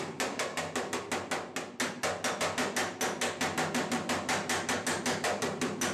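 Air hammer, turned down to about 40 psi, driving a slapping spoon against the steel rear quarter panel of a 1968 Mustang fastback. It makes rapid, even raps, about six a second, with a short pause about one and a half seconds in, as it lightly planishes out a rough spot while a dolly pushes out from behind.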